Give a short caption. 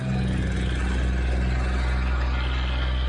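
Plate compactor's engine running with its plate vibrating: a steady engine hum with a deep low throb.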